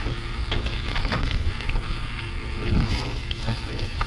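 Mountain bike rolling over a rough dirt forest track: a steady rumble of tyres on dirt, with frequent short knocks and rattles from the bike over bumps, and wind buffeting the camera's microphone.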